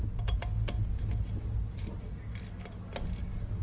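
Scattered light metallic clicks of a hand ratchet and socket snugging down the thermostat housing bolts, a few clicks at a time at uneven spacing, over a steady low hum.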